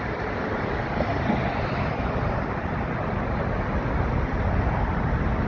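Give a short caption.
Steady rushing noise of a twin-engine jet airliner's engines at taxi power, with a low rumble underneath.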